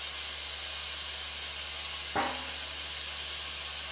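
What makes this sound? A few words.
pneumatic vacuum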